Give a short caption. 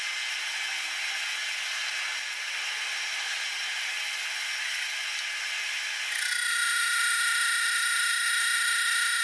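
Metal lathe turning a metal bar.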